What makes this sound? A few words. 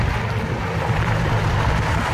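pickup truck engine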